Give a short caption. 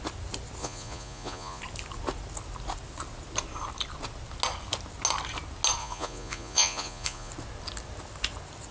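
Soft mouth sounds of chewing.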